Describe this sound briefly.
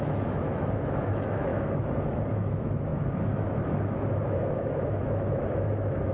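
Wind rushing over the microphone of a camera carried in wingsuit flight: a loud, steady, unbroken rush of airflow.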